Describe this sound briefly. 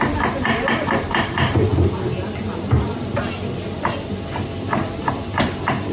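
Spatula knocking and scraping against a pan while stir-frying pad thai: a quick run of sharp clacks, a short pause.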